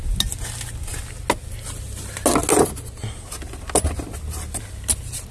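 Hard plastic tool case and loose metal drill bits being handled: a handful of separate clicks and knocks, the loudest a quick cluster about two seconds in.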